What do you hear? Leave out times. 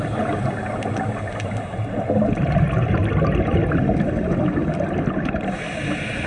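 Scuba diver's exhaled bubbles rushing and gurgling from the regulator, heard underwater through the camera housing.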